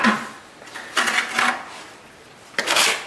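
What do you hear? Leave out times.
Notched steel trowel scraping and scooping thinset mortar, against a plastic bucket and along a shower tray's edge: a dozen or so short, irregular scrapes.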